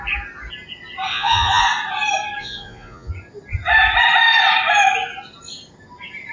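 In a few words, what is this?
rooster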